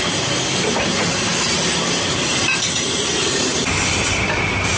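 Steady workshop machinery noise with a few sharp metal clinks and taps as sheet steel is handled at a plate-rolling machine, the loudest a little under three seconds in. The background noise changes abruptly near the end.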